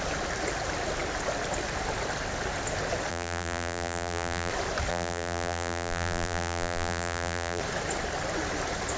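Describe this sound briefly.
Creek water flowing steadily, a faint, even rush.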